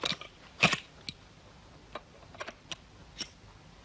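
AR-7 folding sniper's rifle being assembled by hand: a series of sharp, unevenly spaced clicks as its parts snap into place, the loudest about half a second in.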